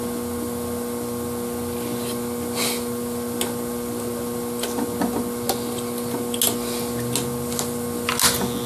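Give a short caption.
A soldering gun hums faintly and steadily while it is held on a capacitor lead, with a few small clicks and taps from handling the parts.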